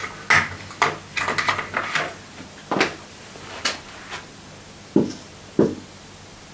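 Marker writing on a whiteboard: a quick run of short scratchy strokes and clicks, then three short, duller knocks against the board.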